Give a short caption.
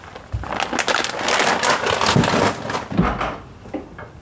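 Fabric rustling and scraping directly against a clip-on microphone as a hand handles it on a jacket.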